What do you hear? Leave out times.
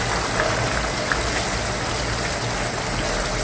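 Potato wedges, peppers and tomatoes sizzling in frying oil in a pan as they are turned with a wooden spoon and a fork.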